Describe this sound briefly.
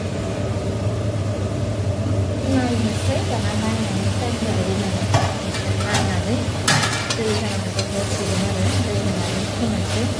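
A metal spatula stirring and scraping chicken in a black kadai over a gas flame, with frying sizzle and many sharp clinks against the pan.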